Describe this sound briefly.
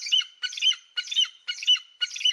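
An eagle calling.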